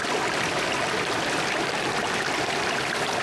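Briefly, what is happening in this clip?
A mountain stream running over rocks, a steady babble with small splashes.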